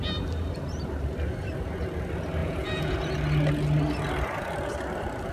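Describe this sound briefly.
Steady low outdoor rumble with a bird's call.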